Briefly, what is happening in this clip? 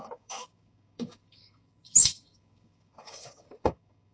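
Plastic wrap being torn and crinkled off a sealed Panini Prizm trading card box as the box is opened.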